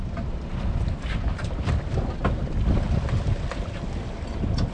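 Wind rumbling on the microphone, with scattered knocks and rattles of lobster pots being handled on a small boat's deck.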